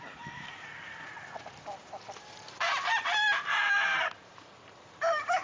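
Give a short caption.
Gamecocks crowing.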